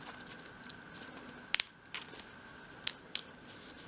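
Close-up small crafting sounds as fabric is worked on a miniature wicker basket: faint rustling with three sharp clicks, one about two seconds in and two close together near the end.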